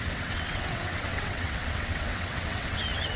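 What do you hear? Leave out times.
Steady outdoor ambience: a low, wavering rumble and an even hiss.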